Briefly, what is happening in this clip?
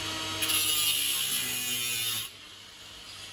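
Angle grinder cutting metal in three bursts, its disc whining up to speed and winding down between cuts.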